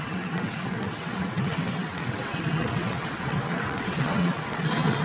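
Computer keyboard and mouse clicking in small clusters of quick clicks, over a steady low background hum.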